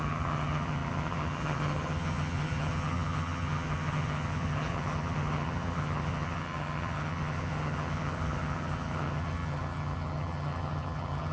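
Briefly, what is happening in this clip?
Heavy construction equipment engines running with a low, steady rumble.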